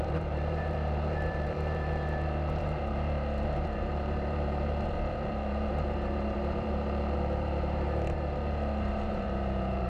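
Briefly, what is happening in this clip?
Suzuki DR650's single-cylinder four-stroke engine running under way on a dirt road. The engine note holds steady.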